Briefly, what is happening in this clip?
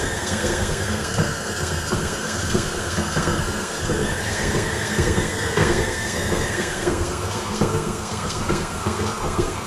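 Electric kitchen mixer running steadily while it kneads stiff boilie dough of fish meal, flours and eggs, with irregular knocking from the dough.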